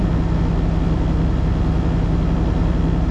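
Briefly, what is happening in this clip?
A vehicle driving at a steady pace: a constant drone of engine and road noise with a strong low hum.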